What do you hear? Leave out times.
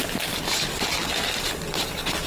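Makeup palettes and lipsticks being handled and packed into a fabric makeup case with clear plastic pockets: irregular rustling with many small clicks and knocks.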